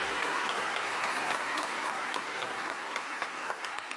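Audience applauding, a dense patter of many hands clapping that fades out gradually.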